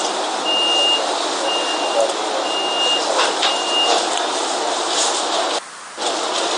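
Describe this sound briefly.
A handheld voice recorder playing back a recording made on a moving light-rail trolley, heard through its small speaker.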